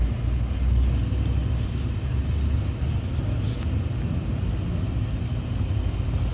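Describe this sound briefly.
Steady low rumble with a faint hiss over it, broken by a few faint ticks.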